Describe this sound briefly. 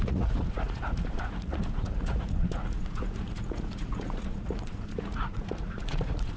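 Dog walking with a camera on its back: quick, continuous rhythmic rattling and clicking of the harness and mount with each step.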